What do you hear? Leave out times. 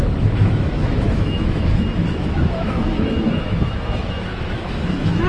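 Busy city street ambience: road traffic running steadily with passers-by talking in the background.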